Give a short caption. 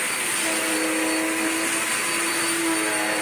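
Dirt Devil Power Max upright vacuum cleaner running on carpet, sucking up broken chips. It gives a steady motor whine over a constant rush of air, and the pitch wavers slightly as it is pushed back and forth.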